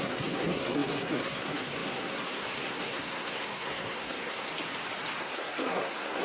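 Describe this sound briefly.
Heavy rain falling steadily, with thunder rolling in about five separate rumbles that swell and fade.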